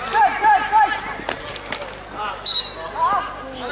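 Field hockey players and onlookers shouting and calling, with a couple of sharp stick-on-ball clicks about one and a half seconds in and a short, high whistle blast a little after the middle.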